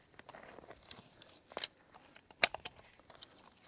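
Large ratchet tie-down strap being handled and threaded: faint rustling of the webbing with a few sharp clicks of its metal hardware, the loudest about two and a half seconds in.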